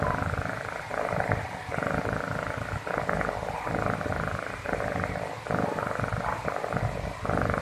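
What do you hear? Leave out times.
Domestic kitten purring steadily and close up, the purr rising and falling in regular pulses with each breath in and out.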